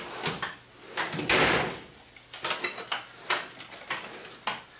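A string of knocks and clatters, loudest a single heavy bang about one and a half seconds in, followed by several lighter clicks.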